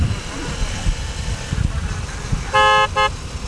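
A vehicle horn gives two short toots a little under two and a half seconds in and two more near the end, each a two-note chord, over a low rumble of vehicle noise that is loudest at the start.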